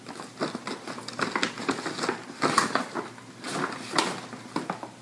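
Paper gift bag rustling and crinkling in a series of irregular crackles as hands rummage inside it.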